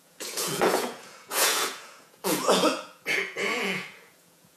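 A man coughing in four bouts, the first and loudest about a second in, after swallowing a mixture of chilli powder, smoked paprika, spice blend and vinegar.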